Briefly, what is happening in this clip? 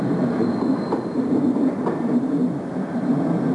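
Passenger coaches rolling past close by: a steady rumble of wheels on the track, broken by a few sharp, irregular clacks as the wheels cross rail joints.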